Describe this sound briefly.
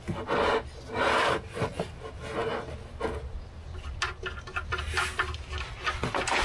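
Irregular rubbing and scraping as a gloved hand unscrews an engine oil pan's 14 mm drain plug.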